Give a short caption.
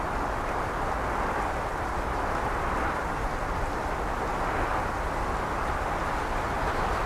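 Heavy rain and wind of a tropical storm beating down on trees and foliage, a steady, even rush that does not let up.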